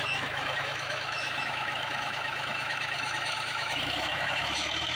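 John Deere 5104 tractor's three-cylinder diesel engine revving hard under load as it strains on a tow rope. It picks up sharply at the start and labours louder from about four seconds in, with the rear tyres slipping for lack of grip on the paved road.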